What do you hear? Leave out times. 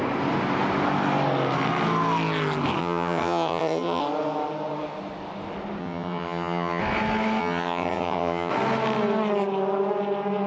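Several race cars accelerating past one after another, their engine notes overlapping. Each note climbs and drops back with every upshift.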